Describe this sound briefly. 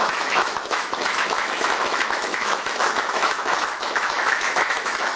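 Audience applause: a dense, steady patter of many hands clapping.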